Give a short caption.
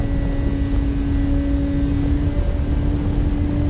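Twin electric motors and propellers of a MyTwinDream FPV plane in cruising flight, heard from the onboard camera.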